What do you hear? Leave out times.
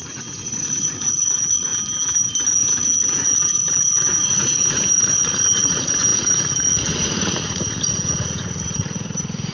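Loaded sugarcane bullock cart rolling close past, its wheels rattling and rumbling on the road under a steady high-pitched ringing tone.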